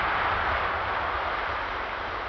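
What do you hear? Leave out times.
Boeing 787-9 Dreamliner arriving to land.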